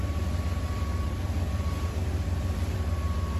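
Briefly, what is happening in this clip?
Motor cruiser's engine running steadily under way, a loud deep drone with a thin steady high whine above it, heard from the helm.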